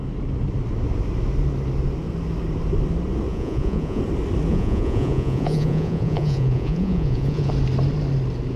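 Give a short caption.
A boat's engine droning offshore with a wavering, stepping pitch, over surf washing against jetty rocks and wind on the microphone.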